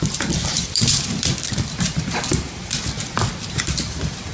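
Claws and paws of a Boston terrier puppy clicking and skittering on a hardwood floor as it pounces at a small ball, in quick irregular taps.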